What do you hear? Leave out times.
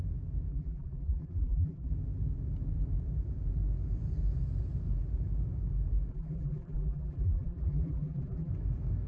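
Steady low rumble of a car's engine and tyres heard from inside the moving car.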